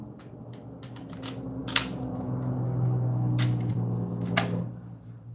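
Small objects handled on a desk: three sharp clicks or knocks spread over a few seconds, over a low steady hum that swells in the middle.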